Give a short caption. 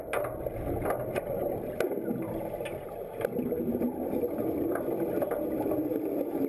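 Continuous underwater bubbling and rushing, muffled by a submerged camera housing.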